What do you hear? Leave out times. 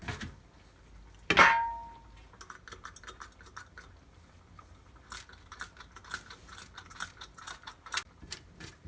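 Kitchen utensils clattering and knocking against a stainless steel tray and an air fryer basket as fish pieces are moved and oiled.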